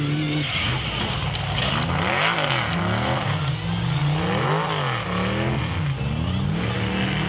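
Engines of off-road race trucks revving up and down over and over as they drive the course, at least two engines whose pitches rise and fall across each other.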